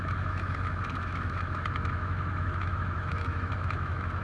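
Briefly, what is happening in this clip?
Steady drone of an idling engine with a constant low hum, with faint crackling of burning understory vegetation.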